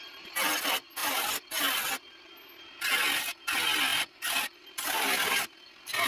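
Welding arc crackling in about eight short bursts, each under a second and cutting off sharply: stitch-welding new steel into the rusted front grille panel of an International Scout.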